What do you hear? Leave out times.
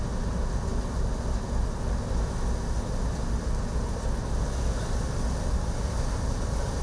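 Steady low rumble and noise.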